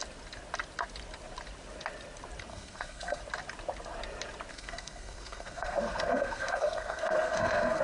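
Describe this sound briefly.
Muffled water noise picked up by a camera held underwater.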